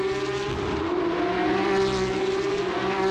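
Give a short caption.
Race car engines at full throttle on a street circuit.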